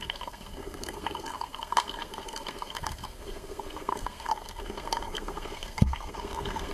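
Single-serve pod coffee brewer dispensing coffee in a thin stream into a mug. The brewer's pump hums in short pulses about once a second, and there is a low thump about five and a half seconds in.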